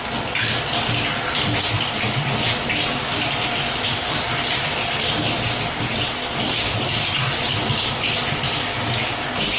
University of Colorado Boulder, ATLS Building, Floor - Water Flow
A day in the building's kitchen.
CO, USA, 28 January 2013, ~17:00